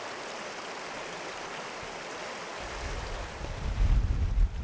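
River water rushing steadily over a riffle. About two and a half seconds in, gusty wind starts buffeting the microphone with an uneven low rumble that grows louder.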